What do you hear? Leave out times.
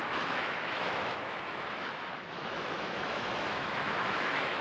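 Rushing wind buffeting the microphone of a camera mounted on a hang glider in flight, swelling and easing.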